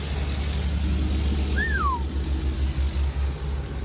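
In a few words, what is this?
car wash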